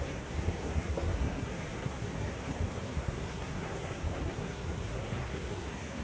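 Flooded river in spate, fast brown water rushing and churning through rapids in a steady, unbroken rush.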